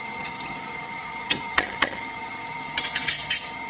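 A steel spoon clinking against a stainless steel pot while stirring milk: a few separate clinks in the first half, then a quick cluster of clinks about two and a half seconds in, over a steady faint background hum.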